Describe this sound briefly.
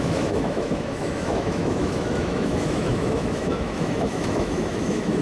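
Express passenger train coaches rolling past at speed.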